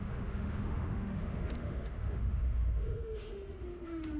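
Low, steady rumble of a vehicle being ridden over rough ground, with a whine that falls steadily in pitch over the last second and a half.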